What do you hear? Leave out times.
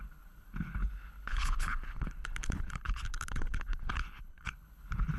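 Wind buffeting the action camera's microphone in gusts, with clicks and clatter of skis and poles on hard snow as the skier shuffles about, over a steady faint high hum.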